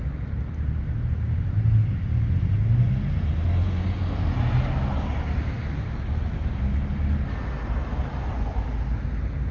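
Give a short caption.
City street traffic: a steady low rumble with several vehicles passing by, swelling and fading.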